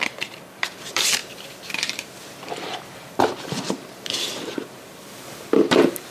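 Hands handling the iPhone paperwork card and Apple sticker sheet: light paper rustling and small clicks of card. A couple of louder knocks come about five and a half seconds in, as the phone box and phone are moved on the tabletop.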